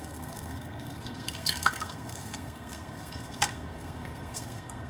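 Lemon juice dripping from a handheld lemon squeezer into a glass mug of tea: a few separate drips, the clearest about two seconds in and again past halfway, over a low steady hum.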